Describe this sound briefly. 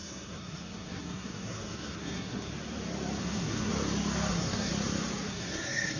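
A motor vehicle passing.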